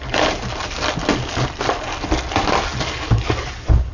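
Trading cards and cardboard card-box packaging handled by hand: scattered small clicks, taps and rustles of cards being shuffled and slid. Near the end come a couple of soft thumps as the box is handled on the table.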